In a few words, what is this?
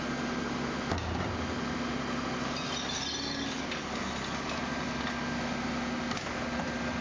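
garbage truck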